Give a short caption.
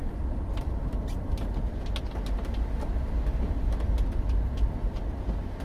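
Mercury Grand Marquis heard from inside the cabin while driving on a wet road: a steady low rumble of engine and road noise, with scattered faint clicks.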